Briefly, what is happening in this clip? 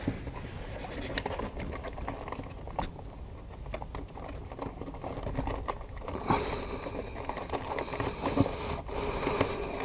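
Rustling and scattered small clicks as a wire is handled and threaded through plastic zip ties along a golf cart's floorboard.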